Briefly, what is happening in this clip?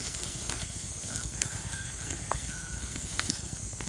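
Komodo dragons feeding on a wild boar carcass: scattered sharp cracks and snaps.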